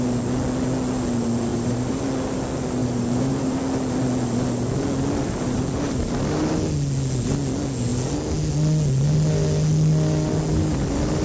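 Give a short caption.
3DR hexacopter's electric motors and propellers droning steadily, heard from a camera taped to one of its arms.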